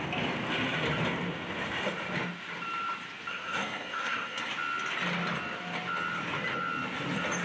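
Heavy demolition machinery running, with a backup alarm beeping steadily from about two and a half seconds in, roughly one and a half beeps a second. Under it the engines hum and debris clatters and scrapes.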